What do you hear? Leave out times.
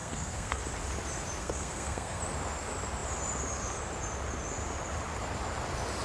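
Insects chirring in a steady high-pitched band that wavers slightly, over a low background rumble.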